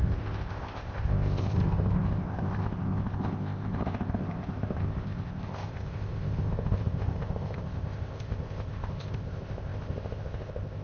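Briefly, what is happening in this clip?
Wind buffeting the microphone.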